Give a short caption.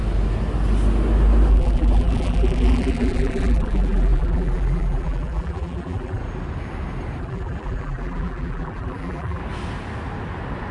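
City traffic.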